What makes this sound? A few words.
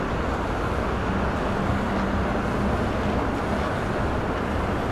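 boat engine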